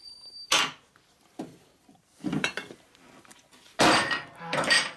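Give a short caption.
Metal hand tools clanking and clinking against a steel workbench: about five separate clanks, the later ones with a short metallic ring.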